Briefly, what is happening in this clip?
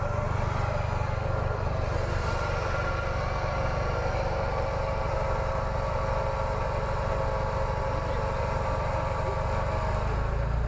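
Toyota 4Runner's engine running hard under load as the truck crawls through deep mud, the revs rising and falling with the throttle.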